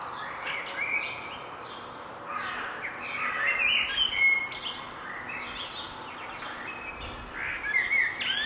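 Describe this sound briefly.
Small birds chirping and calling, many short high chirps overlapping one another.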